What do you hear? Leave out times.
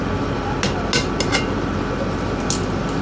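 Metal tongs clinking against a frying pan as the food in it is stirred: a run of sharp separate clicks.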